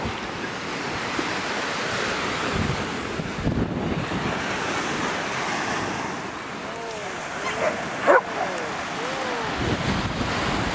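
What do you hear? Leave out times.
Ocean surf washing steadily, with wind on the microphone.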